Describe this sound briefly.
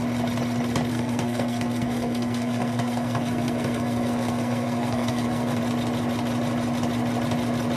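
Electric sewing machine running at a steady speed, stitching a straight seam through quilt fabric: a constant motor hum with fast, even needle ticking.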